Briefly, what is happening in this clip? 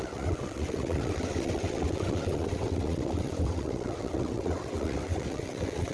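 Near-gale wind gusting on the microphone, with rough surf breaking and washing up a sandy beach.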